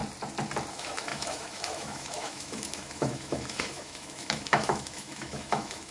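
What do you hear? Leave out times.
Onion, tuna and soft cheese sizzling in a nonstick frying pan while a spatula stirs and mashes them, with frequent short scrapes and taps against the pan.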